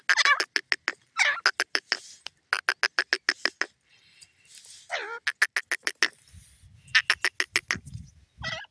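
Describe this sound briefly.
Grey francolin calling: rapid stuttering trains of short notes in several bursts.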